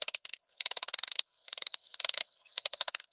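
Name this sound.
wood chisel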